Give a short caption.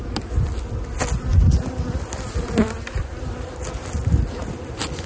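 Honeybees buzzing steadily around an open hive, with scattered knocks and clicks as hive equipment is handled.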